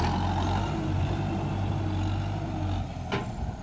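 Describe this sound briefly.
Farm tractor's diesel engine working under load as it pushes soil with a front dozer blade, its note rising and falling as the throttle and load change, with scattered knocks and clatter mixed in.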